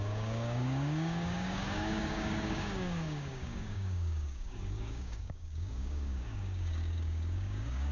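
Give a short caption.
Suzuki SJ410 off-roader's engine revving up and down again and again under load as it claws through a deep snow rut.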